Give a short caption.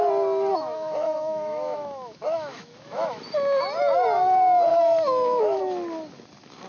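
Several huskies howling together, long overlapping calls that slide up and fall away in pitch.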